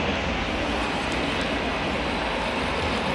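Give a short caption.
Steady background din of a crowded indoor RC model show.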